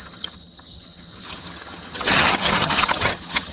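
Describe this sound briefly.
Steady high-pitched drone of forest insects.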